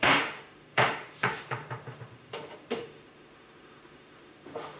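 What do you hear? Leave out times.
Dishes and utensils being handled as a plate is served up.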